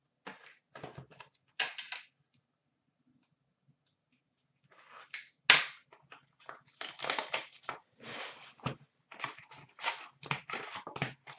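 Cardboard trading-card boxes being handled and opened: a few light taps and scrapes, a sharp snap about five and a half seconds in, then quick runs of rustling and tearing as a sealed hobby box is worked open.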